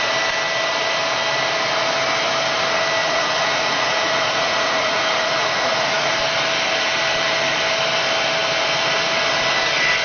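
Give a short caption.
Handheld hair dryer running steadily, a rush of air with a steady whine through it.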